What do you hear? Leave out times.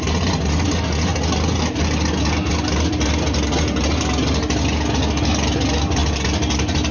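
Drag-race compact pickup truck's engine idling loudly and steadily, with a fast, even pulsing.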